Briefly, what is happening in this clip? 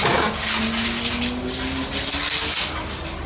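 A few separate knocks and clinks of a knife and metal utensils as a hot grilled corn cob is cut and handled, over a faint hum that slowly rises in pitch.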